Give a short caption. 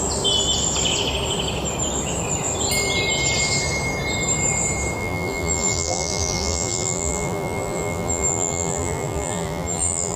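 Birds chirping and trilling, with insects.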